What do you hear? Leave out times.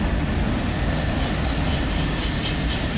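Freight cars of a long freight train rolling past, with no locomotive in the sound: a steady low rumble of wheels on rail.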